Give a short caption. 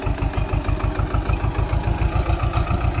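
Swaraj mini tractor's diesel engine running steadily under load with an even, rapid beat as it pulls a single-bottom mouldboard plough through the soil.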